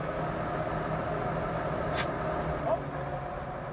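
LiAZ-677 bus's V8 petrol engine idling while its air compressor charges the air tanks to about 8 atm. About halfway through, the KAMAZ air pressure cut-off valve trips with a short sharp puff of air, and the running sound then drops slightly as the compressor unloads and vents to the atmosphere instead of the tanks.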